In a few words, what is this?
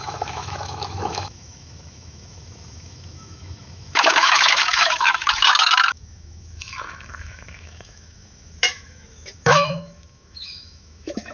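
pouring liquid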